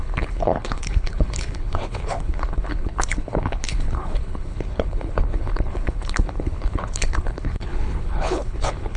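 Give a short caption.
Close-miked eating of a soft cream cake: wet mouth clicks, lip smacks and chewing, with a spoon scraping and clicking in a plastic box. The clicks come at an irregular pace.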